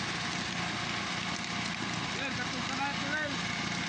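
Fishing boat's engine running steadily under a wash of noise, with voices talking partway through.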